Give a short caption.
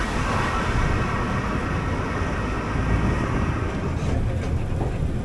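Bus running along a road: a steady rumble of engine and road noise.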